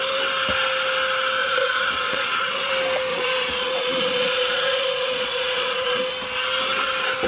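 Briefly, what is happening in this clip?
Vacuum cleaner with its small brush attachment running at a steady pitch while vacuuming a car's interior, with a few light knocks of the nozzle against surfaces.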